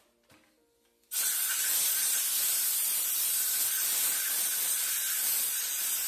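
Handheld steam cleaner jetting steam: a loud, even hiss that starts abruptly about a second in and cuts off sharply about five seconds later.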